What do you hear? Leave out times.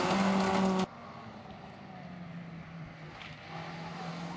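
Rally car engines at full throttle on a gravel stage.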